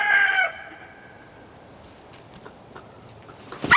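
A rooster's crow, a long steady call, ends about half a second in. After a quiet stretch, near the end, a hen breaks into loud, rapid squawking and clucking in alarm as she is grabbed at to be caught.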